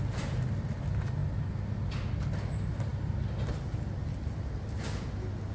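Steady low engine-like rumble, with several brief crinkles of thin plastic bags as cookies are bagged by hand.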